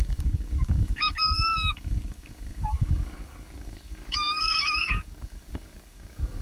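Kitten mewing twice, two high drawn-out mews about three seconds apart, over a low rumbling noise that is loudest at the start.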